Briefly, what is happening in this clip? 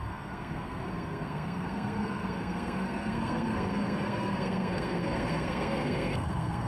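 ČKD Tatra trams running on street track, a steady rumble of wheels and motors.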